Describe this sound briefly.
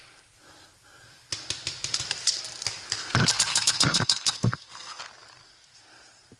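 Footsteps crunching through dry leaf litter, with scattered cracks of twigs.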